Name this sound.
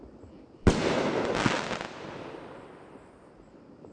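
fireworks cake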